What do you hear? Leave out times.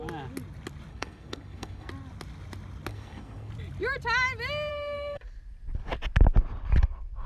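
Water splashing and sloshing around stand-up paddleboards as paddle blades dig in, with stretches of low rumbling noise.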